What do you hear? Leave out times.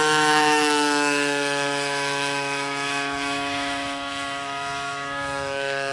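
JC Evo 28cc two-stroke gasoline engine running in a flying radio-controlled model airplane, its propeller note rising and falling in pitch as the plane manoeuvres.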